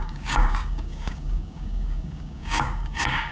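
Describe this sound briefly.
Kitchen knife slicing fresh ginger on a thick wooden end-grain cutting board.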